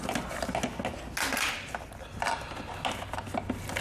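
Irregular plastic clicks and rustling from gloved hands working a wiring harness and its connector behind the ACC sensor's plastic bracket, with a louder scrape about one and a half seconds in.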